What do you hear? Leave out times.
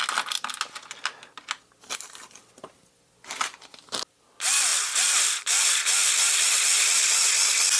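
Small handheld electric screwdriver driving tiny screws into RC transmission gear parts.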